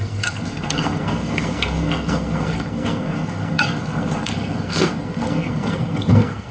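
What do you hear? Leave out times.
Metal spoon scraping and clinking against a glass food container while scooping cilok balls out of broth, with two sharper clinks.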